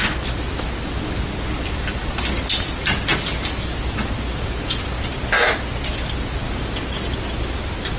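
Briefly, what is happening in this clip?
Scattered faint clicks and taps of small plastic parts being handled and pressed into place while a CD laser sled is refitted, about half a dozen spread out.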